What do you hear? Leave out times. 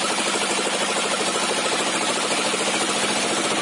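Sawmill bench saw with a 60 cm zigzag-tooth circular blade running and ripping a plank from a log.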